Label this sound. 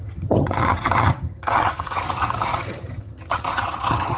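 coffee grinder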